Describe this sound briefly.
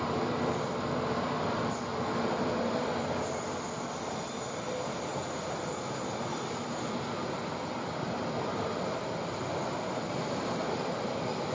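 British Rail Class 66 diesel locomotive.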